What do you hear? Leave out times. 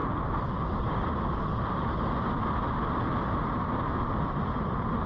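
Steady rush of surf breaking and washing up a sandy beach, mixed with wind blowing on the microphone.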